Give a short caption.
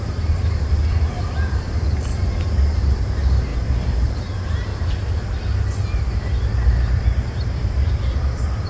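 Outdoor ambience: a steady low rumble with scattered faint, short bird chirps and calls throughout.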